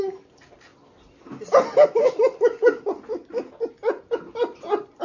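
Laughter: a long run of quick 'ha' pulses, about five a second, beginning about one and a half seconds in. It comes after a short voiced sound at the start that rises and falls in pitch.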